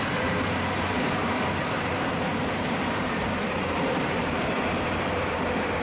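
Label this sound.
train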